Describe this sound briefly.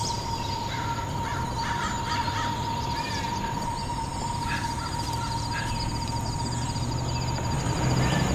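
Suspense-score drone.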